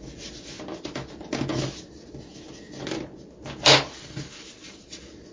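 Hands handling a foam model jet's fuselage: scattered rustles and light knocks, with one sharp click about three and a half seconds in.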